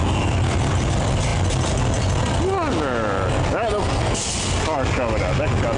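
Wild mouse roller coaster car running along its steel track with a steady low rumble. A short hiss of air comes about halfway through, with voices over it.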